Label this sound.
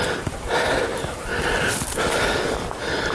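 breathing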